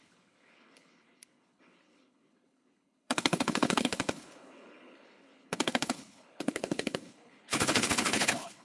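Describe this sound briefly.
Belt-fed machine guns.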